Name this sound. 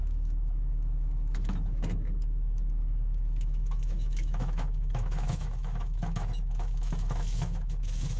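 chains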